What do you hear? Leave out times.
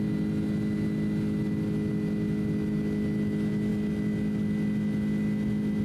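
Jet engine noise inside a Boeing 767-300's cabin at takeoff thrust during the takeoff roll and climb.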